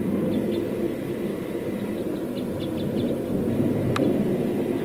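Footsteps and rustling through low shrubs and rocks while walking, with a few faint high chirps in the first few seconds and a single sharp click about four seconds in.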